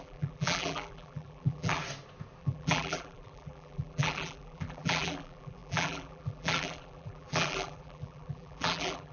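Kitchen knife slicing through cucumber, each cut ending in a sharp click of the blade on the hard surface beneath, about one or two cuts a second, unevenly spaced.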